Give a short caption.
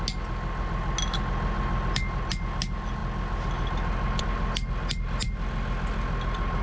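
A hammer striking a punch, tapping a new wheel-bearing race down onto a tractor half shaft: quick runs of sharp metal-on-metal taps, in irregular clusters throughout.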